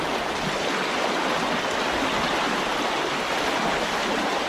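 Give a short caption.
Fast river current rushing and gurgling over a shallow riffle, a steady wash of water sound.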